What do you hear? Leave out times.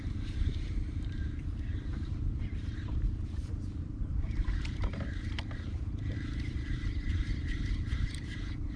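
Steady low rumble of wind on the microphone out on open water, with small knocks and clicks from the kayak and tackle.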